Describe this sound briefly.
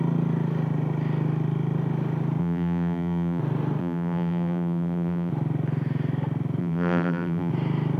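Motorcycle engine running at a steady, low pitch while riding, its carburettor not working normally by the rider's account.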